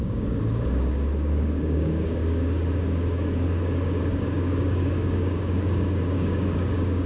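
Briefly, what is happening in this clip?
Cessna 152 Aerobat's four-cylinder Lycoming engine and propeller droning steadily, heard from inside the cockpit during aerobatic manoeuvres.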